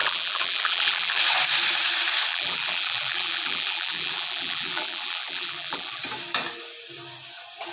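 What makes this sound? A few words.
frying food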